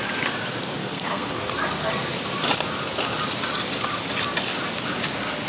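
Truper garden hoe scraping and chopping into dry soil, pulling earth up around the base of young corn plants. There are a few sharp strikes, about two and a half seconds in and twice just before the end.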